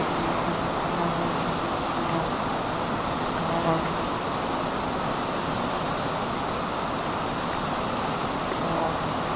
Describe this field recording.
Report of a Ruger MKII across alpine lake, call of an eagle, bees.